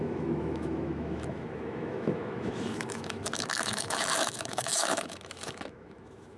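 Foil trading-card pack being torn open by hand: loud crinkling and tearing of the wrapper, starting about two and a half seconds in and lasting about two and a half seconds, followed by a couple of light clicks.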